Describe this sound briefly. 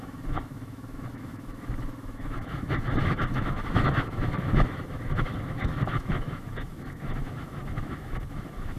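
Quad bike (ATV) engine running at low speed, with scattered knocks and rattles as it moves.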